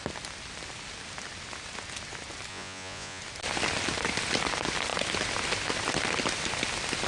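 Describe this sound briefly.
Steady rain with many scattered sharp drip ticks.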